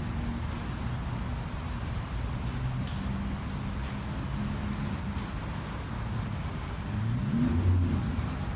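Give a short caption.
A steady, high-pitched chorus of night insects chirring without a break, over a low background rumble.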